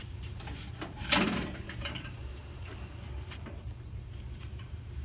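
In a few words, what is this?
stove lid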